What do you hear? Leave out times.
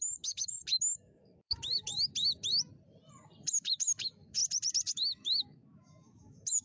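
A cinereous tit (gelatik batu) singing vigorously.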